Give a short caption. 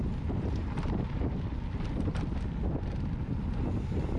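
Wind buffeting the microphone of a handlebar-mounted action camera while riding a mountain bike down a dirt singletrack, a steady heavy rumble, with a few sharp clicks and rattles from the bike over bumps in the trail.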